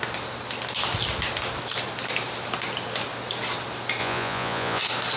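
Chewing on white cheddar popcorn, with scattered small crunches and crackles. A short run of crinkling from the snack pouch comes near the end, as a hand reaches back in.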